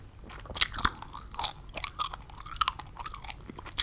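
Gum chewing close to a microphone: a quick, irregular run of small mouth clicks and smacks.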